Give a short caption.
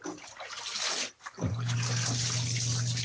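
Water splashing and dripping into a plastic basin as wet clothes are squeezed and wrung out by hand.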